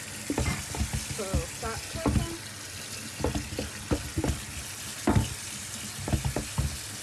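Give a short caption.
Kitchen tap running cold water over cooked macaroni in a colander in the sink, with scattered knocks and clatters, to cool the pasta and stop it cooking.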